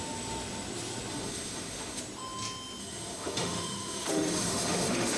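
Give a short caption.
Schindler 5400 machine-room-less traction elevator.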